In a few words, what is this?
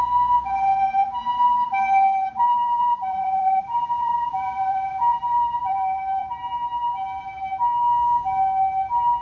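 ambulance siren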